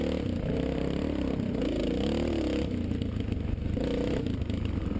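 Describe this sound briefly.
Dirt bike engine running hard along a trail, its revs rising and falling continuously as the rider works the throttle.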